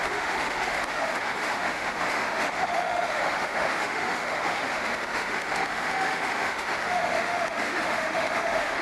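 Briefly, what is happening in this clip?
Large crowd in an ice hockey arena applauding steadily, a dense, even clapping.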